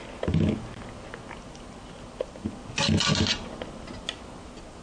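Silicone spatula scraping sticky marshmallow fluff off a stand mixer's wire whisk over a steel bowl: two short bursts of scraping, about half a second in and again about three seconds in, with a few faint clicks between.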